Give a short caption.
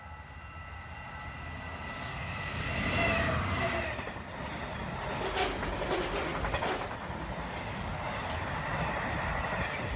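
Class 66 diesel locomotive 66096, with its two-stroke V12 engine, approaches and passes at speed hauling a container freight train.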